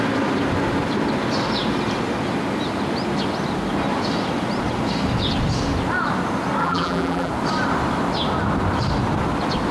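Fledgling barn swallows calling while they wait to be fed: short, high chirps scattered through the whole stretch over a steady background noise. A few lower, wavering calls come in about six to eight seconds in.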